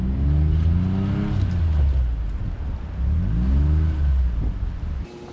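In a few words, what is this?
utility vehicle engine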